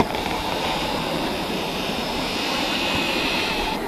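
Steady hiss of wind, with a single brief click just after the start and a thin higher hiss that stops near the end.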